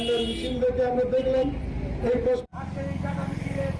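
A man making a speech through a microphone and loudspeaker. About two-thirds of the way in it cuts off suddenly and gives way to a steady low mechanical drone with voices over it.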